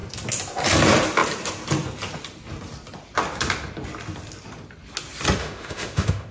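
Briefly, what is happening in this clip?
A cardboard shipping box handled by a small child: uneven knocks and scraping of cardboard as it is pushed and pulled, with a strip of packing tape being peeled from the top.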